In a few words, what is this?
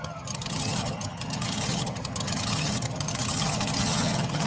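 truck engine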